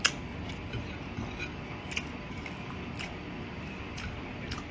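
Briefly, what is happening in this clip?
A person eating fried adobo: chewing with scattered sharp clicks and smacks.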